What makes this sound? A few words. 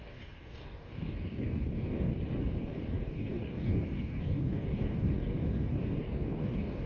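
wind and water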